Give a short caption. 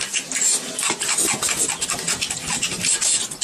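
Noodles being slurped and chewed close to the microphone: a dense, irregular run of short slurps and smacks.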